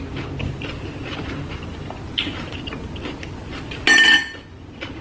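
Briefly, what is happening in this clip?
Close-up chewing and crunching of a chopped raw cabbage salad, with small clicks of a fork.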